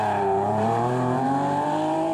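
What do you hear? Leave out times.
Rally cars driven hard past the spectator, one after another, engine notes rising and falling through the gear changes.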